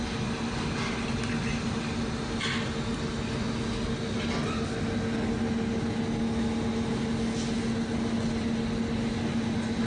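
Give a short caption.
Steady low hum of kitchen machinery, with a constant low tone, and a few faint light clicks and knocks scattered through it.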